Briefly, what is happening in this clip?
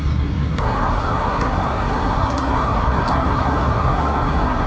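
Amtrak Cascades Talgo trainset rolling past.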